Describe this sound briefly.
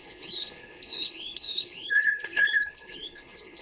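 Several songbirds singing and calling: quick runs of high chirps and trills.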